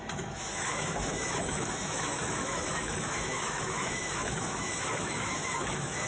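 Servo-driven six-lane plastic bag-making machine running: a steady mechanical clatter of rollers, belts and plastic film with a faint steady whine and a few sharper knocks. It grows louder about half a second in and drops back just before the end.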